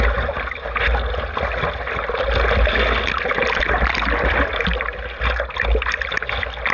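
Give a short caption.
Seawater sloshing and splashing against the nose of a surfboard as it is hand-paddled, with irregular splashes over a steady low rumble of water against a waterproof camera housing.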